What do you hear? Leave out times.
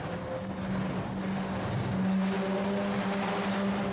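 A freight train being shunted along rails by a DFB-class diesel-electric locomotive, with a steady low drone throughout.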